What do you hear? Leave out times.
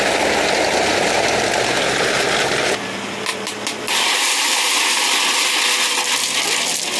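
Heavy earthmoving machinery working in rock and gravel: an engine rumbles under a dense, continuous clatter and scrape of stones.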